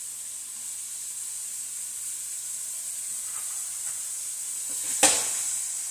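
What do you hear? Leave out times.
Steak strips sizzling in a nonstick frying pan, a steady hiss of frying.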